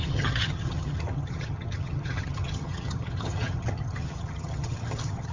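Steady low wind rumble on the microphone, with a few faint short wet clicks of a dog chewing and licking raw chicken organs on concrete.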